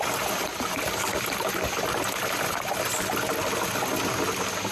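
Water poured from a plastic bottle into a backpack sprayer's tank, splashing and gurgling to rinse it out. It eases off near the end.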